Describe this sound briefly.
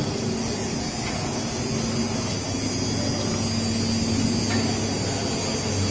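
Steady background hum of a large exhibition hall, a low drone with a constant high hiss over it and a few faint clicks.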